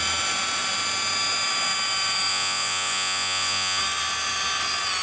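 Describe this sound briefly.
Handheld electric rotary polisher running steadily with a high, even whine while its pad buffs a truck's painted door. The buffer is kept at a low speed of about 1000 rpm, with no compound.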